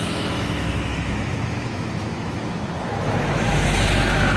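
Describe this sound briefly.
Road traffic passing: vehicles go by one after another, swelling and fading.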